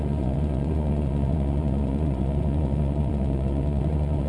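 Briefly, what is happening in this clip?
Diesel limited express train running at speed, heard from inside the passenger car: a steady low rumble of the underfloor diesel engine and the wheels on the rails.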